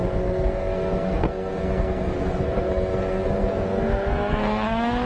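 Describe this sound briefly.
Motorcycle engine running under way at a fairly steady speed, its pitch slowly drifting.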